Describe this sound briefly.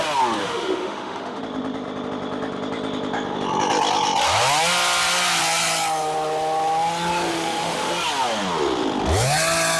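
Two-stroke gas chainsaw carving into a block of wood.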